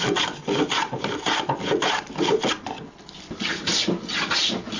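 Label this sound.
hand plane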